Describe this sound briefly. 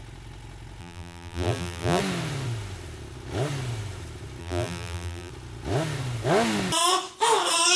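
A motor engine revved again and again in rising-and-falling surges, with a steady idle hum between spells.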